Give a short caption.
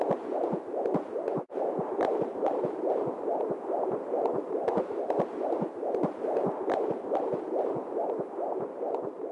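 Fetal heartbeat as heard through a Doppler ultrasound monitor: a fast, even pulse that is steady throughout.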